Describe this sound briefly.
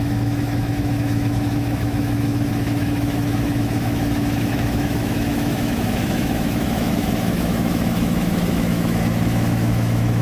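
New Holland 1545 combine harvester running while it cuts and threshes rice.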